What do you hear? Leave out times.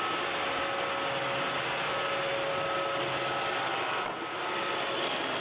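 iRobot Roomba 580 robot vacuum running: a steady whir from its vacuum and brush motors with two faint steady whining tones, and a few light clicks.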